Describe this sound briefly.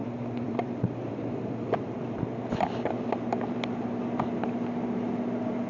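Steady machine hum with a low, even tone.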